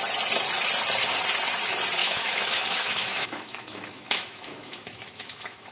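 Beaten egg sizzling in hot oil on a flat tawa: a loud, steady sizzle that drops off suddenly about three seconds in, leaving fainter scattered crackles.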